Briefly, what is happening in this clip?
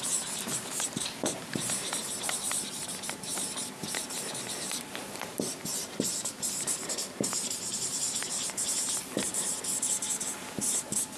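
Marker writing on a whiteboard, faint: scratchy strokes with scattered light ticks as the letters are formed.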